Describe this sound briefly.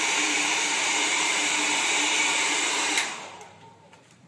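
Handheld hair dryer blowing steadily through a plastic bottle fitted over its nozzle.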